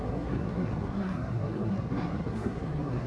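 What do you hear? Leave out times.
Taiwan Railway EMU500 electric multiple unit running at speed, heard from inside the carriage: a steady rumble of wheels on rail, with scattered clicks and clacks from the track.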